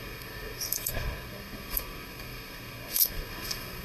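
Computer mouse clicks: a few faint clicks about a second in and at two seconds, then one sharp, louder click a little past three seconds.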